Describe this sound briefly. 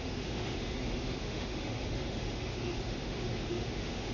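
Case IH 1680 Axial-Flow combine running under load while threshing a canola swath, heard from inside the cab.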